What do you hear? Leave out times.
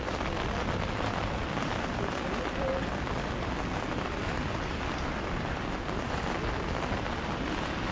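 Steady rain on a wet city street and pattering on an umbrella held overhead, with a few low thumps.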